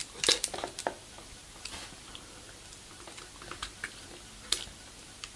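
Scattered light clicks and taps of small model-kit parts and a screwdriver being handled, a cluster in the first second and then a few isolated ticks.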